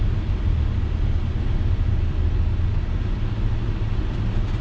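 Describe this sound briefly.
Audi Q7 driving along: a steady low rumble of engine and tyre noise with no change in pace.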